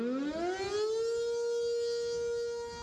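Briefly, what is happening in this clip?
Sentry 7V8 outdoor warning siren sounding the wailing attack signal, here used for the weekly fire test.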